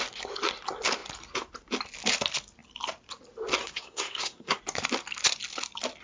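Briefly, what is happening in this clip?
Close-miked eating of kimchi stew with ramen noodles: wet, crunchy chewing and smacking mouth sounds.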